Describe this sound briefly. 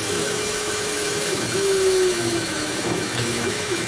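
OpenBuilds C-beam CNC router engraving. The spindle runs with a steady high whine over a hiss of cutting, while the motors driving the axes hum in pitches that rise and fall again and again as the gantry speeds up and slows down between moves.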